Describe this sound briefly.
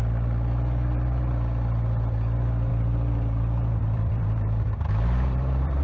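1956 Jeep CJ5's Willys Hurricane F-head four-cylinder engine running under way through snow, heard up close.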